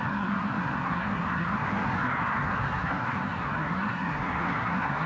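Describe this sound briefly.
Jet engines of a twin-engine narrowbody airliner running on the runway, heard as a steady, even rush of noise.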